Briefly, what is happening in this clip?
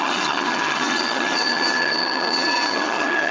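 Heritage passenger train of old coaches passing close by, its wheels squealing in long steady high tones over the rumble of the running gear, growing louder as it nears.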